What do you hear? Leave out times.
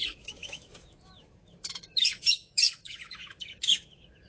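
A small flock of budgerigars and zebra finches chirping in quick, overlapping bursts, with a few low thumps.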